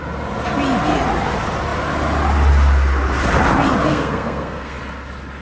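Road traffic: a steady wash of vehicles with a deep rumble, swelling as one passes close and loudest about two and a half seconds in, then fading.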